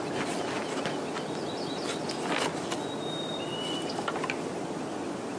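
Two young bull elk sparring, their antlers knocking and clacking together several times, one knock louder about two and a half seconds in, over a steady outdoor background.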